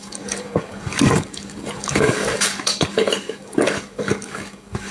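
Marinated chicken pieces, sliced onions and potatoes sliding and dropping out of a plastic bowl into a roasting tray: an irregular run of soft wet squelches and thuds, the sharpest a little over a second in.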